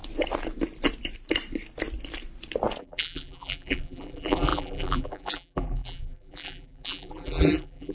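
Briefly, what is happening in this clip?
Close-miked chewing of a flaky pastry, with a dense run of small crisp crunches and crackles.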